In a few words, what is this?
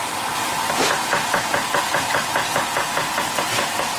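knife chopping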